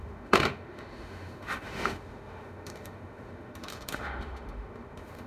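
A few sharp clicks and scrapes from a hand cutter working a length of blue hookup wire, the loudest about three-quarters of half a second in, with smaller ones around one and a half and three and a half seconds in.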